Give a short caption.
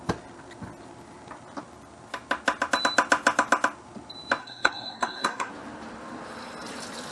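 A metal spoon clinks against saucepans: a few separate clinks.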